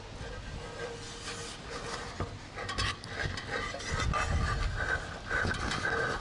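Aluminium ladder being climbed: scattered knocks, clanks and scrapes of shoes and hands on the metal rails and rungs.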